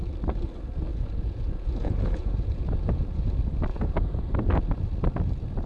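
Wind rumbling on a bike-mounted camera's microphone as a bicycle rolls along, with a scatter of irregular sharp clicks and knocks from the bike and camera mount jolting over pavement, thickest about two-thirds of the way in.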